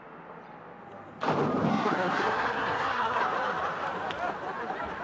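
A sudden loud splash of water about a second in, then studio audience laughter that carries on, turning into applause near the end.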